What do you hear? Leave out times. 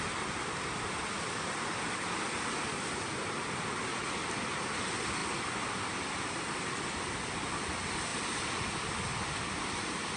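Wind gusting on the microphone over a steady rushing noise of creek water running through rock cascades.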